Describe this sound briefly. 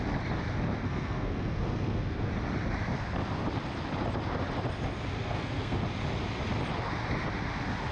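Wind rushing over the microphone of a camera on a motorcycle at road speed, steady throughout, with the motorcycle's engine and tyre noise underneath.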